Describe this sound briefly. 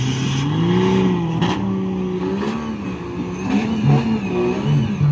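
Engine of an off-road racing side-by-side buggy revving up and down as it drives a dirt track, its pitch rising and falling.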